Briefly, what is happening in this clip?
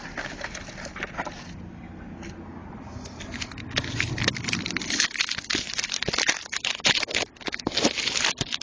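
Crinkling foil trading-card pack wrapper and cards being handled.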